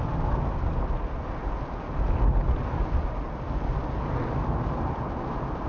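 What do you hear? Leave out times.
Steady road and engine noise heard inside a 1994 Fiat Elba cruising on a highway.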